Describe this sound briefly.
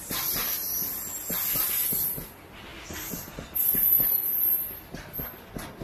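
Covered freight wagons of a long goods train rolling past close by, their wheels clattering over the rail joints in a quick, uneven run of knocks.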